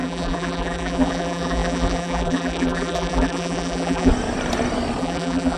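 Mountain bike riding along a trail: a steady rushing noise of tyres and air, with a steady low hum running under it.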